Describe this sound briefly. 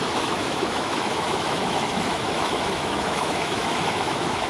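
Shallow, rocky river rushing over stones and small rapids: a steady, close rush of water.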